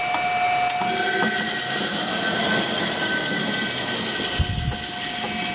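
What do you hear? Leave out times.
Simpson washing-machine three-phase motor running on a variable frequency drive.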